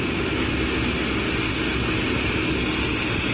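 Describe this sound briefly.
Steady rushing hiss of a lampworking bench torch's flame burning without a break while glass is heated in it.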